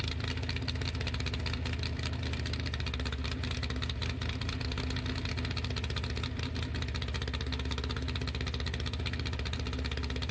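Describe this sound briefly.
Race vehicle engine idling steadily, a continuous low drone with no revving runs.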